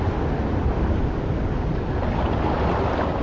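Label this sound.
wind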